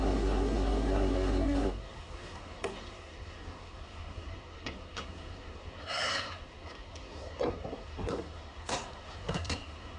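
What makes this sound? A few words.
espresso machine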